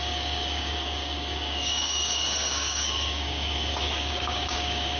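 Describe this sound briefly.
Table saw running steadily.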